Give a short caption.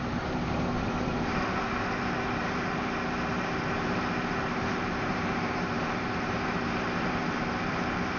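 Mercedes-Benz OF-1417 bus's OM-904 LA four-cylinder turbodiesel running at a steady pitch.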